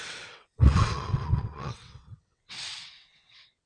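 A man breathing forcefully close to a handheld microphone, demonstrating paired exhales for deep breathing: a short breath, then a long, loud 'hoo' exhale about a second in, then a softer breath near the end.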